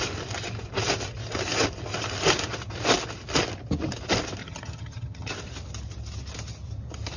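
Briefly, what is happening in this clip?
Packaging being handled as a sold item is packed: crinkling and rustling made up of many short crackles.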